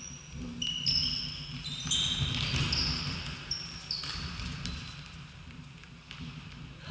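Indoor futsal play in a reverberant sports hall: sports shoes squeaking sharply on the court floor, with the thuds of the ball being kicked. The squeaks are busiest in the first half.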